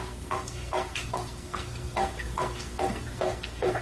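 A utensil stirring thick cheese sauce in a pot, knocking against the pot about two to three times a second, each knock leaving a short ringing tone.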